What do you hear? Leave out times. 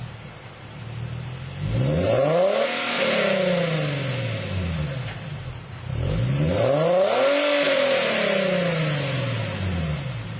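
Infiniti G37 coupe's 3.7-litre V6 free-revved while parked, heard at the tailpipes through a Tanabe Medalion Touring exhaust. Six revs, each rising and falling in pitch.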